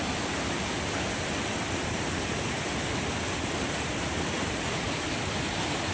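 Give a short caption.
Flood-swollen creek rushing through rapids after heavy rainfall: a steady, full rush of fast-moving water.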